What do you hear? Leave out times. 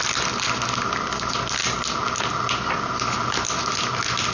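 Plastic wrappers of fun-size candy bars crinkling and tearing open in the hands, in bursts of crackling with short pauses between.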